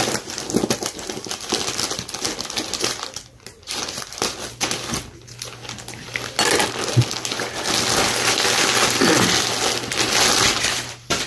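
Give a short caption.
Plastic shipping mailer bag crinkling and rustling as it is handled and torn open.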